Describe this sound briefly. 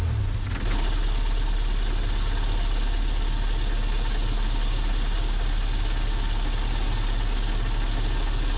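Small fishing boat's engine running steadily.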